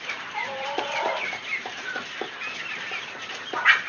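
Flock of young chickens calling: scattered soft clucks and cheeps, with a louder burst of squawking near the end.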